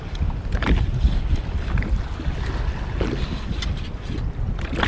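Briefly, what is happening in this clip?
Wind buffeting the microphone as a steady low rumble, with scattered light knocks and clicks.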